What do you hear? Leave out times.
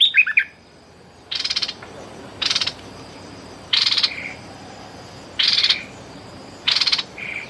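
Caged decoy bulbul calling to lure wild birds.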